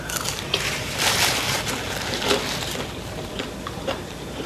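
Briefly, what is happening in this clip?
Close-miked eating: biting and chewing food, with paper napkin rustling against the face and a few sharp clicks.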